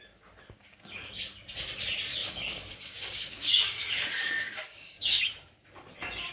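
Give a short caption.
A colony of budgerigars chattering and chirping continuously in an aviary, with wings flapping as birds flutter between perches.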